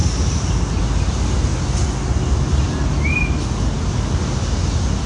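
Park ambience: a steady low rumble of background noise, with a single short bird chirp a little over two and a half seconds in.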